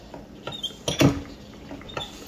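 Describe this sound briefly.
Master cylinder being pumped by hand on the bench during bleeding: faint scattered clicks, taps and short high squeaks.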